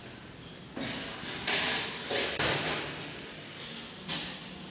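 Kitchen drawers fitted with stainless steel wire baskets being pulled out and pushed shut on their runners. There are several knocks with a short metallic rattle, the loudest about two seconds in and again just after.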